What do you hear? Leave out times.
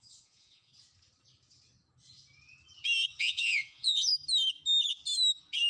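Oriental magpie-robin (kacer) singing.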